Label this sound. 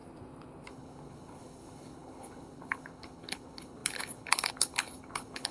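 food sachet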